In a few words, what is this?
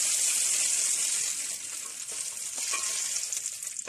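sizzling oil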